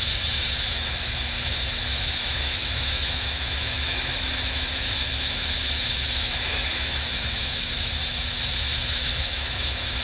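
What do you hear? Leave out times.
Honda CB400 Super Four inline-four engine running at a steady pitch under way, with heavy wind rumble on the microphone.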